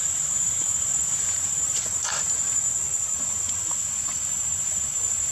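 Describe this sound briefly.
Steady high-pitched insect chorus.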